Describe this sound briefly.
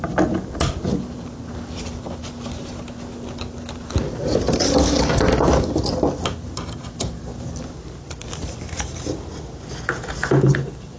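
Small clicks and knocks of power cables and their connectors being plugged into a camera rig and handled.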